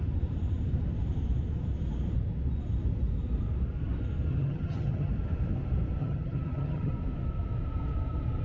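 Seoul Metro Line 2 subway train heard from inside the passenger car while running: a steady low rumble of wheels on rail, with a thin high whine that grows louder in the second half.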